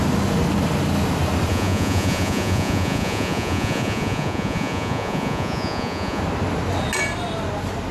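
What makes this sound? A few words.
kitchen utensils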